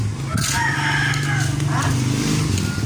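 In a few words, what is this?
rooster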